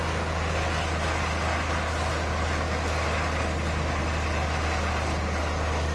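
Truck-mounted borewell drilling rig running steadily, its engine's low drone under a continuous rush of water and slurry gushing out of the bore at the well head: the bore has struck water.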